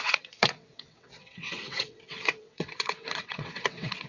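Foil wrapper of a Pokémon trading-card booster pack crinkling as it is handled: a few sharp crackles, a brief lull, then denser crinkling from about one and a half seconds in.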